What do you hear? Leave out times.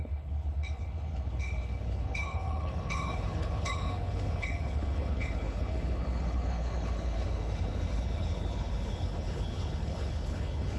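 Westbound Norfolk Southern diesel freight train passing close by.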